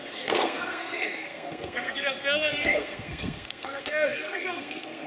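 Distant shouts and calls of players and spectators at an outdoor football match, with a few sharp thuds of the ball being kicked, the loudest near the start and about two and a half seconds in.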